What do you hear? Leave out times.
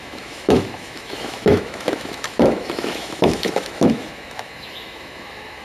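Footsteps on wooden deck steps.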